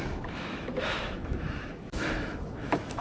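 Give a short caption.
Water splashing and swishing against a kayak in a series of soft swishes, with a few light knocks on the hull and gear.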